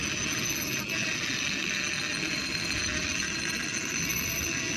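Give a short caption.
A small handheld rotary tool with an abrasive bit polishing the inside of a steel hammer head's eye.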